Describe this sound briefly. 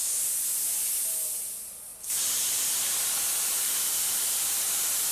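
CNC plasma cutter torch cutting 11 gauge mild steel: a loud, steady hiss of the arc and gas jet.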